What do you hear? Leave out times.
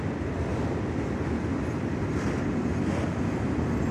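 Freight train of HŽ Cargo Eas open wagons rolling past steadily, wheels running on the rails.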